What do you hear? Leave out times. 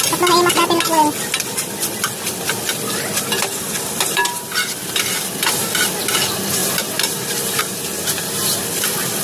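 A spatula stirring and scraping food frying in a pot, with steady sizzling and frequent clicks of the utensil against the pot.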